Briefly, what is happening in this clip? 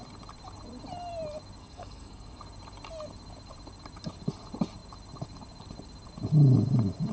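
Red fox eating dry kibble from a plate: irregular crunching and chewing clicks.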